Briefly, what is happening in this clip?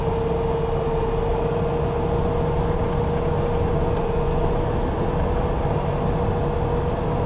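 Track skid steer running at a steady engine speed as it drives along, heard from inside its cab: a constant low rumble with a steady droning tone over it.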